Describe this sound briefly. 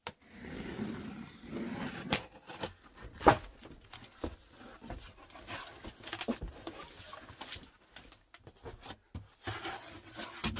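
Cardboard shipping box being cut open and pulled apart by hand: a knife slitting the packing tape, cardboard and styrofoam packing scraping and rustling, with a few sharp knocks.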